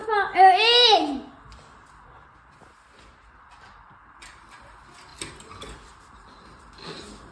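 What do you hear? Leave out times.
A young child's voice babbling with no clear words.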